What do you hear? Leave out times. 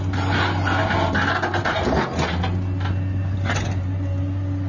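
JCB 380 tracked excavator's diesel engine running steadily under load, a constant low drone, while its steel bucket pushes and scrapes a marble block over sandy ground with repeated scrapes and knocks of stone and metal.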